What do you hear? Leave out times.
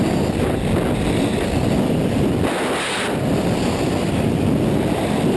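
Heavy wind buffeting a helmet-mounted camera's microphone in skydiving.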